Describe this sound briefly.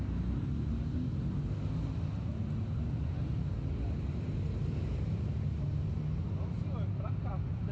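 Steady heavy road traffic: a continuous low rumble of engines and tyres, with passers-by talking at times.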